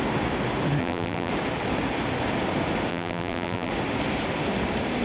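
Heavy rain pouring down onto a street and pavement, a steady even rush of falling water.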